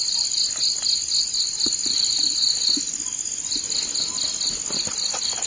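Crickets chirping: a high chirp repeated in quick, even pulses, about four a second, with a brief pause about two and a half seconds in, over a higher, steady trill. Faint rustles and small clicks of a fabric bag being handled.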